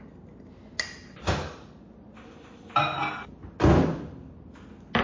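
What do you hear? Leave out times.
Kitchen food-prep handling sounds: plastic produce containers set down on a counter, a knife chopping almonds on a cutting board, and other clinks and thunks, as many separate short knocks and scrapes.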